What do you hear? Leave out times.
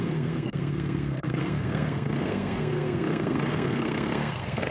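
Dirt-bike engines running and revving as the bikes are ridden through thick mud, the engine note rising and falling with repeated bursts of throttle.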